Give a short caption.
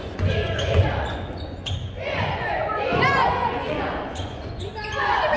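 Basketball bouncing on a hardwood gym floor during live play, with players' and spectators' voices echoing around the gym.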